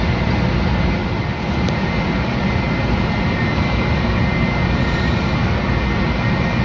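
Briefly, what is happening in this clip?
Denver RTD light rail car running along the track, heard from inside the car: a steady rumble of wheels and running gear with a faint, high, steady whine over it.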